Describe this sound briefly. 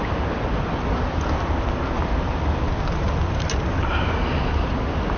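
Wind buffeting the microphone as a steady, fluctuating low rumble over the rush of flowing water.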